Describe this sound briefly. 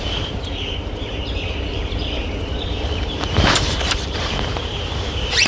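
Scattered rustles and knocks from a hooked fish flapping on the line and brushing against dry grass and reeds as it is lifted out of a weedy ditch.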